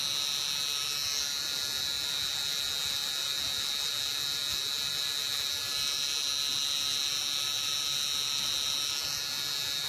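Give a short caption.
Permanent-makeup tattoo machine pen buzzing steadily with a high whine, its pitch shifting slightly now and then as it works the skin.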